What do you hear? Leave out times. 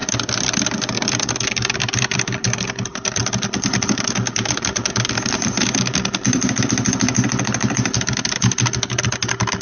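Continuous fast typing on a Royal Kludge N80 low-profile mechanical keyboard.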